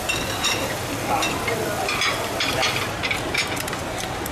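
A small metal blade scraping the black skin and grit off an abalone in its shell: a quick run of short scratches and clicks over a steady hiss.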